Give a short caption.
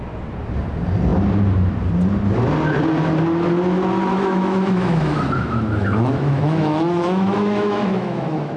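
Vintage open-wheel race car engine revving hard.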